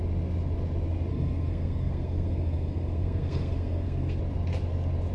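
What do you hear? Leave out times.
Running noise inside an ICE 1 passenger coach at speed: a steady low rumble of wheels on rails.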